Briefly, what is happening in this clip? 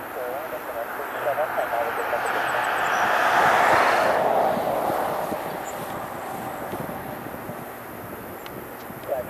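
Boeing 767-200's twin jet engines at takeoff thrust.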